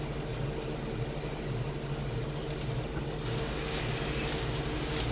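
A plastic-gloved hand squeezing dye-soaked cotton yarn makes a faint wet rustle over a steady low hum. The rustle gets a little louder about halfway through.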